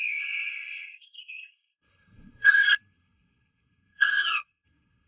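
An eagle's harsh scream, falling slightly in pitch over about a second and a half. Then, after a pause, deer give two short, loud, high whistled calls about a second and a half apart, each dropping in pitch at the end.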